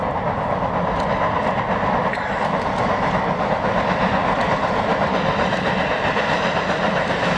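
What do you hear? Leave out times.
NGG16 narrow-gauge Garratt steam locomotive working a train under steam, with the wagons rolling on the rails.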